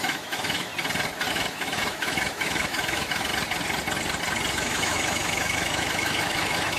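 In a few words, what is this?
electric motor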